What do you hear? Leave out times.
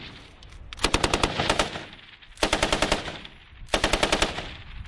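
Machine-gun fire.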